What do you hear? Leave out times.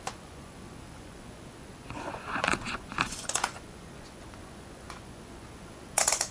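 Hands handling small objects and wires on a wooden desk.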